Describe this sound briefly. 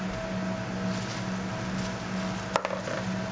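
Steady machine hum.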